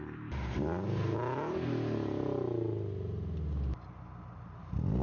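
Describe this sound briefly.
Scion FR-S's flat-four boxer engine breathing through JDL unequal-length headers, accelerating hard.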